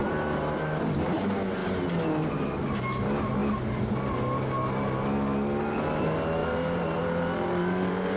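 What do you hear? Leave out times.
Alfa Romeo 75 race car's engine at full effort, heard from inside the cabin: the revs climb hard under acceleration and drop sharply several times as it comes off the throttle and changes gear.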